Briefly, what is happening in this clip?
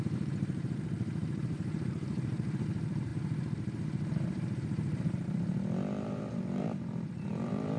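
Automatic scooter engines running steadily on a dirt trail.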